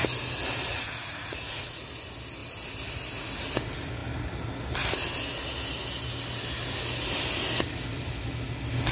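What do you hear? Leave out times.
Arccaptain Cut 50 plasma cutter cutting thin steel.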